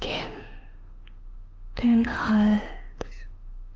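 A woman's soft whispered voice: a breathy whisper at the start and a short, softly voiced utterance about two seconds in, with a couple of faint clicks after it.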